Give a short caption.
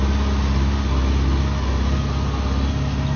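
Heavy construction machine's diesel engine running steadily at a low, even pitch.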